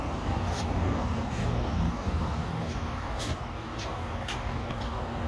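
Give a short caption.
Steady low rumbling noise, with several short sharp clicks scattered through it.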